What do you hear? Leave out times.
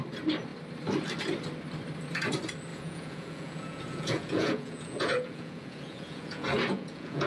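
Heavy diesel machinery running steadily under repeated irregular clanks and knocks of stone and steel, as an excavator loads rock into a dump truck.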